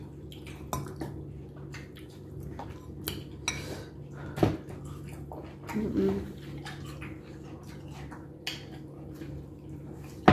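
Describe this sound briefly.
Metal fork clinking and scraping against a glass bowl in scattered, irregular taps.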